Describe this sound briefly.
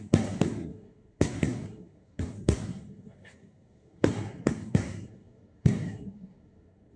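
Boxing gloves punching a hanging heavy bag: sharp thuds, singly and in quick combinations of two to four.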